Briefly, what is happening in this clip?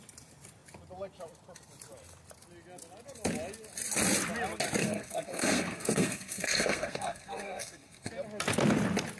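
Rattan swords striking shields, helmets and armor in SCA heavy-weapons combat.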